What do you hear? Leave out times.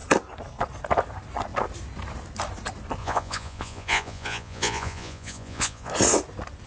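A person eating saucy spicy noodles: wet chewing and mouth clicks, broken several times by loud, short slurps of noodles.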